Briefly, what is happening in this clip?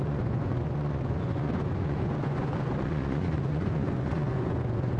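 Motorcycle and car engines running in slow, dense traffic, mostly heard inside a road tunnel.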